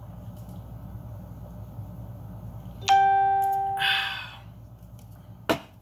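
A single ding or chime about two and a half seconds in, a ringing tone that fades over about a second and a half, over a steady low hum. A sharp knock comes near the end.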